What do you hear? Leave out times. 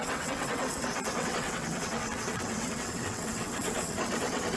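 Small handheld butane torch hissing faintly and steadily as its flame is passed over wet acrylic pour paint.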